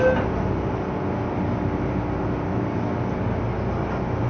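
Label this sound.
subway train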